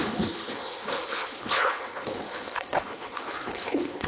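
A dog's ball rattling and knocking as a kelpie paws and noses it about on floorboards and a rug, with scattered clicks and two sharp knocks just before three seconds in.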